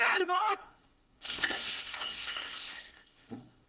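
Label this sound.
liquid spray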